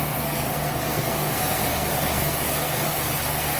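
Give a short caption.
A large band sawmill running steadily.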